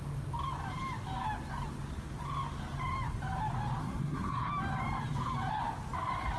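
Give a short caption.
A large flock of common cranes calling in flight overhead.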